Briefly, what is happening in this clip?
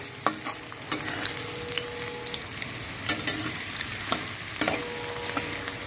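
Potato cubes sizzling in hot mustard oil in a kadai, stirred with a metal spatula that clicks and scrapes against the pan now and then.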